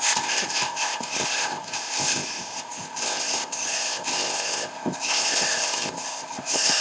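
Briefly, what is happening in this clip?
Lathe chisel cutting into a spinning wooden blank.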